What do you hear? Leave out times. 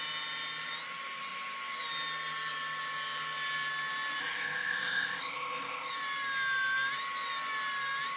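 DeWalt thickness planer running.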